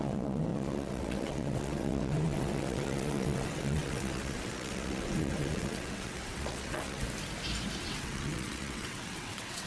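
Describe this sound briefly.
Thunderstorm: steady rain falling, with low thunder rumbling throughout.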